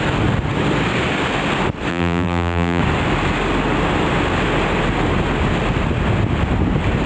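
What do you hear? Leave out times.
Wind buffeting the microphone over the rush of churning sea water in the wash of a boat running alongside a ship's hull.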